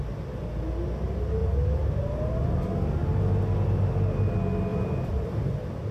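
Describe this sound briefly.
New Flyer XD60 articulated diesel bus heard from inside the cabin while under way.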